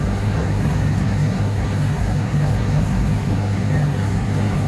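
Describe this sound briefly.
Aquarium equipment giving a steady low hum of several fixed pitches, with faint bubbling of aerated water.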